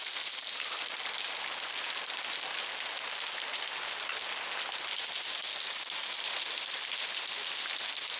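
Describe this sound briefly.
Seep water dripping and trickling off an overhanging sandstone cliff, a dense, steady patter of many drops like rain.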